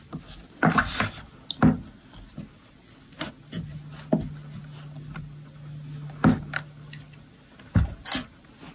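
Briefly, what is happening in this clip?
Wire loop sculpting tool scraping and shaving plasticine clay off a dome-shaped model, in scattered short scrapes and taps against the board.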